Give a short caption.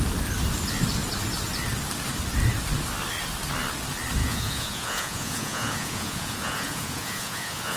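Steady rain falling on forest foliage, with short bird calls repeated throughout.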